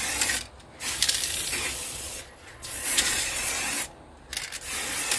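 Aerosol can of black satin spray paint hissing as it sprays the inside of a metal tray, in four bursts of about a second each with short breaks between.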